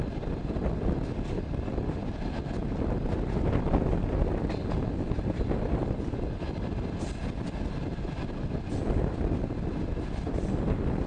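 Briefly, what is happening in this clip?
Passenger train carriage running at speed, heard from an open window: a steady rumble of wheels on rail with wind on the microphone and a few faint clicks from the track.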